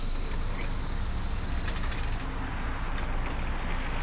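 Interior noise of a running city bus: a steady low engine and road rumble, with a strong hiss that starts suddenly at the beginning and fades away over about two and a half seconds.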